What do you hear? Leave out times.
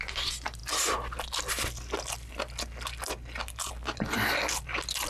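A person chewing a big mouthful of braised spicy abalone close to the microphone: a steady run of small wet clicks.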